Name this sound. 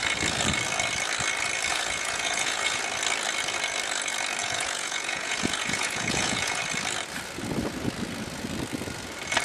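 bicycle freewheel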